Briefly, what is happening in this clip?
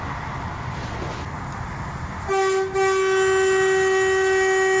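Vande Bharat Express (Train 18) horn heard from inside the driver's cab.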